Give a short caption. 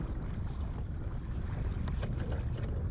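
Wind buffeting the microphone as a steady low rumble, with choppy water lapping and slapping against a fishing kayak's hull.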